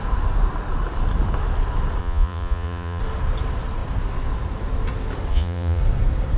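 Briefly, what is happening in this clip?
Steady low rumble of distant city traffic.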